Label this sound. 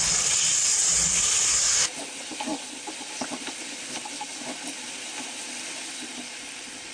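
frying food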